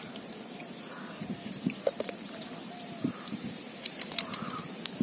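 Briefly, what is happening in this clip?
A hand sloshing and squelching in a shallow hole of muddy water, with scattered small splashes and wet clicks.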